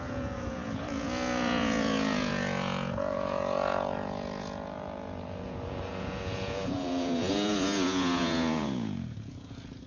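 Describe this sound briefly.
Sport motorcycles lapping a circuit, their engines revving up and down through the gears as they ride past.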